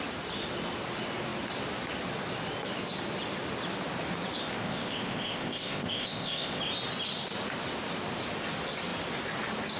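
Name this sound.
animal chirps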